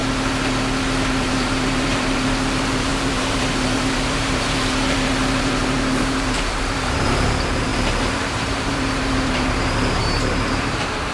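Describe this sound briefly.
Cab noise of a city bus driving in heavy rain: steady engine and road rumble under a hiss of rain and spray.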